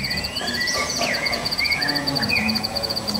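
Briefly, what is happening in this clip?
Countryside ambience: an insect keeps up a rapid, steady pulsing chirp.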